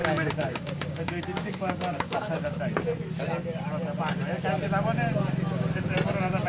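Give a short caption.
People talking over a steady low hum like an idling engine.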